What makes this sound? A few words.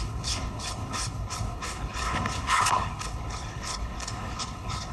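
spoon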